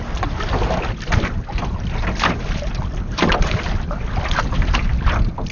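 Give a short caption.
Strong wind buffeting the microphone, with waves slapping and splashing around a canoe being paddled through rough, 4-foot swells.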